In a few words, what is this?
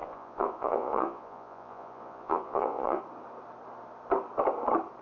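clicking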